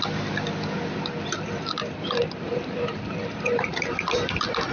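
Gray langur chewing food right at the microphone: irregular small crunching clicks.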